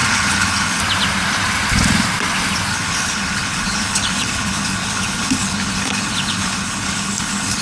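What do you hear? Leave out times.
Small birds at a bird feeder: scattered sharp taps and knocks of pecking and landing.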